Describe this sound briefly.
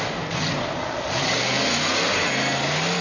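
Off-road race rig's engine revving up and down over and over as it is driven hard through snow and mud.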